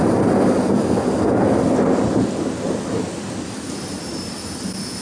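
A long roll of thunder during a thunderstorm, a deep rumble that swells again about one and a half seconds in and then dies away.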